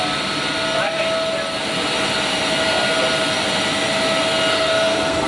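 Steady rush of aircraft machinery noise in a C-17 Globemaster III's cargo hold: an even hiss with a constant mid-pitched whine on top.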